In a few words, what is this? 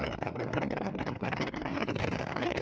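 motorcycle wind noise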